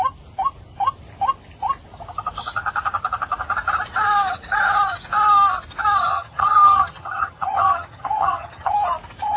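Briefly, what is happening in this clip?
White-breasted waterhen calling.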